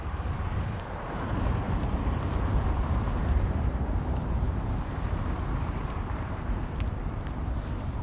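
Steady outdoor city traffic noise with a heavy low rumble, swelling slightly a second or two in, with a few faint clicks near the end.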